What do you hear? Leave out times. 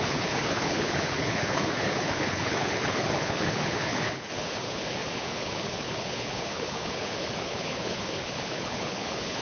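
Steady rush of a rocky river's rapids and small falls, an even roar of water.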